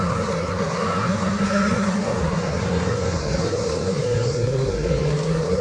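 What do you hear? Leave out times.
FPV quadcopter's brushless motors and 6-inch propellers whining under a rushing noise, the pitch bending with throttle.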